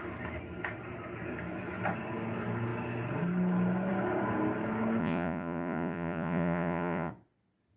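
Car engine revving, recorded from the driver's seat and played back through home theater speakers. The engine note climbs in pitch a few seconds in, and the sound cuts off abruptly near the end.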